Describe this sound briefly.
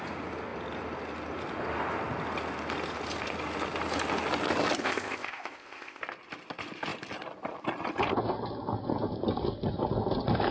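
Mountain bikes rolling down a loose gravel trail: tyres crunching over stones, with the bikes' chains and frames rattling.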